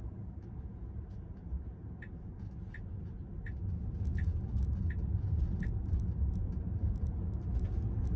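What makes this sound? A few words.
car road noise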